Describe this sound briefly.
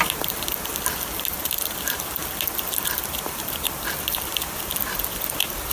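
American red squirrel chewing a nut held in its forepaws, close up: a quick, irregular run of small sharp clicks as its teeth work the nut.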